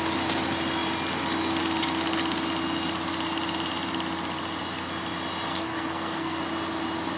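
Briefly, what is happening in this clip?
Diesel engine of a Freightliner 114SD grapple truck running steadily to drive the Palfinger loader's hydraulics, with a constant hum, while the grapple works loads of brush.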